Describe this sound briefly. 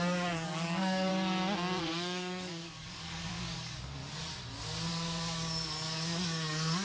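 Dirt bike engine running hard on a trail ride, its pitch rising and falling steadily with the throttle.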